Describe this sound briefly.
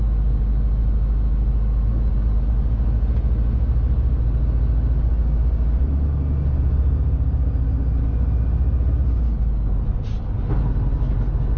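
Shacman X3000 heavy diesel truck driving, heard from inside the cab as a steady low engine drone with road noise.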